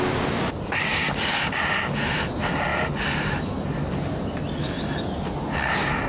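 A person breathing hard: a run of short noisy breaths about half a second in, then quieter, with one more breath near the end.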